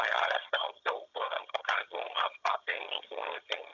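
Speech only: a man talking continuously.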